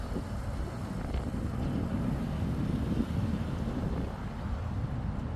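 Steady low rumble of wind buffeting the phone's microphone outdoors.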